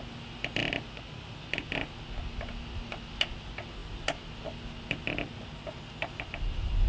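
Plastic paddle board fin creaking, squeaking and clicking against its fin box in short bursts as it is worked by hand. Wind buffets the microphone near the end.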